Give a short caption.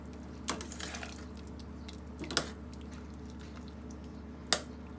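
A pot of fava bean stew simmering on a gas stove.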